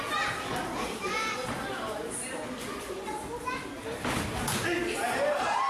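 Several voices calling out over a kickboxing bout, with two sharp thuds of gloved strikes landing about four and a half seconds in.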